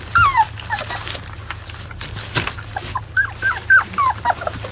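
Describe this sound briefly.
Litter of 25-day-old Labrador retriever puppies squeaking and whimpering as they jostle at the bowl over their first weaning food: many short, high squeaks falling in pitch, coming in clusters, among a few sharp clicks.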